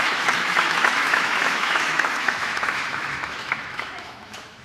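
Audience applauding: dense clapping that gradually thins and dies away over the last couple of seconds.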